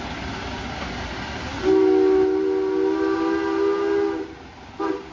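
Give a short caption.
Small steam locomotive sounding its chime whistle.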